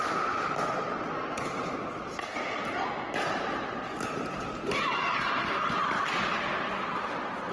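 Pickleball rally: hard paddles popping the plastic ball back and forth, sharp hits under a second apart that echo around a large indoor hall. Voices and shouts rise over it past the middle as the point ends.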